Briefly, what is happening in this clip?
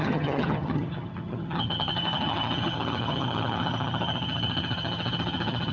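Sany hydraulic excavator's diesel engine running with a steady drone, and a high hydraulic whine rising and falling in stretches as the boom swings.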